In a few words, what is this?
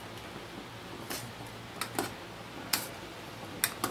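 spoon on pot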